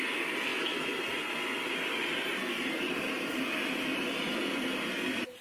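A steady, loud rushing noise that cuts off suddenly near the end.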